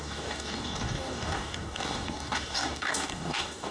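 Scattered clacks and footsteps of several people moving a metal stretcher, with a sharper knock about three and a half seconds in. Low voices murmur underneath.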